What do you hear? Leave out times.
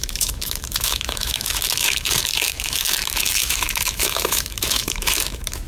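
Foil trading-card pack wrappers being torn and crinkled as the cards are handled.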